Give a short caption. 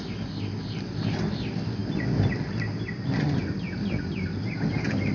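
Hummingbirds hovering and darting around a feeder, their wings humming and fluttering, with repeated runs of short, quick bird chirps. A steady high-pitched insect drone sits under it.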